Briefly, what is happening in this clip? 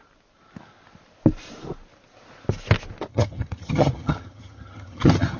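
Rotten wooden boards being handled and pulled loose, knocking and cracking in separate sharp knocks.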